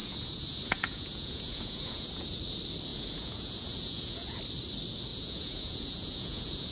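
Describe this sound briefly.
A cicada chorus droning loudly and steadily in one high, unbroken pitch band.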